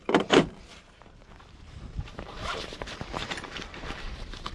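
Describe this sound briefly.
Fishing tackle being rummaged through: rustling, small clicks and knocks.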